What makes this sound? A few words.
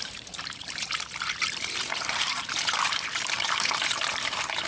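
washing fish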